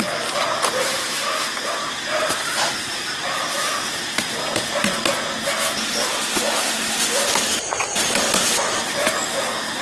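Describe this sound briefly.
Hands scooping wet grey mix from a woven basket and smearing and patting it onto the earthen floor of a dug pit.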